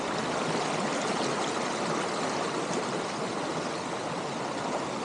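Shallow stream rushing steadily over rock ledges and small cascades.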